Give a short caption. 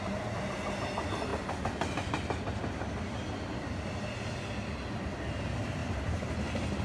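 Union Pacific double-stack intermodal freight cars rolling past close by, a steady rumble of wheels on rail with faint clicking over the joints.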